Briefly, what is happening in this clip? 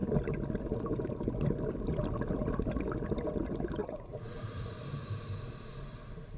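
Scuba diver breathing through a regulator underwater: long, bubbling exhalations alternating with short, hissing inhalations, three breaths in all.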